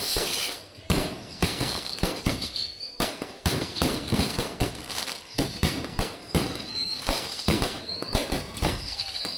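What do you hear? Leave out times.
Fireworks going off in a continuous rapid barrage: dense, irregular bangs and crackling from aerial bursts with no real pause.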